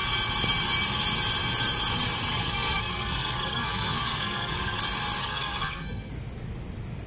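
Electric platform departure bell ringing continuously, signalling that the train is about to leave, then cutting off suddenly about five and a half seconds in. A low rumble from the waiting EMU900 commuter train runs underneath.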